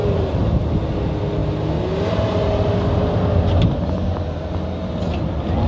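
Case TV450 compact track loader's diesel engine running steadily as the machine pushes and mixes wet soil with its bucket, with a steady whine over the engine noise and a couple of sharp knocks about midway.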